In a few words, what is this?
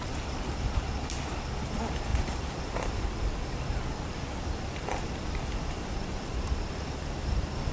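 horse hooves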